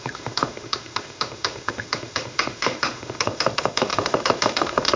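Raw eggs being whisked in a bowl, the utensil clicking rapidly against the side of the bowl, getting quicker after about three seconds.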